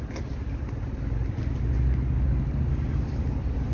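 Steady low rumble of a car engine idling, with no revving.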